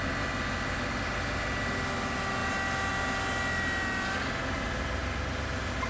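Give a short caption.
Tractor engine running steadily.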